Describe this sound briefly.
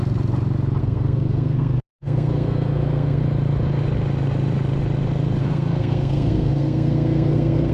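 Motorcycle engine running steadily while being ridden.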